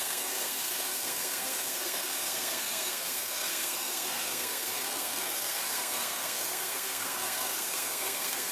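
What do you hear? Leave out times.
Oxy-fuel torch burning with a steady, rough hiss as its flame is played on a steel pipe.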